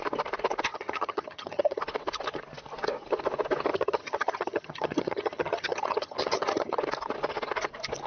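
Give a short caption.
Close-miked eating sounds: chewing and wet lip smacking in a dense, steady run of small clicks.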